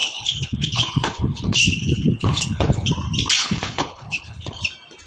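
Tennis rally on a hard court: sharp knocks of racket strings hitting the ball and the ball bouncing, mixed with short high squeaks.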